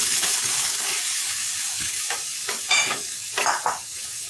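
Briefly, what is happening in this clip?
A wet mashed lentil and turkey berry mixture sizzling in hot oil with fried onions and garlic in a frying pan.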